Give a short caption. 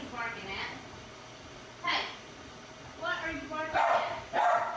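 A dog barking over and over.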